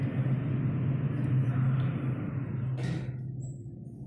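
Schindler passenger lift car travelling in its shaft: a steady low hum under a rushing noise. The rushing dies away after a sharp click about three seconds in, leaving the low hum.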